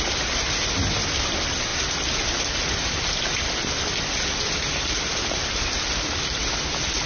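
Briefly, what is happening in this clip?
Steady rain falling: an even hiss with scattered faint drop ticks.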